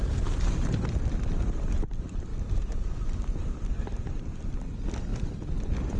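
Heavy wind noise buffeting the camera microphone, with the rumble and rattle of a mountain bike running fast down a dirt trail and scattered sharp clicks. The sound drops out briefly near the end.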